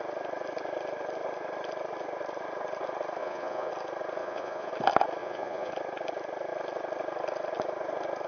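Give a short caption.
Underwater ambience picked up through a camera's housing: a steady hiss with faint scattered clicks.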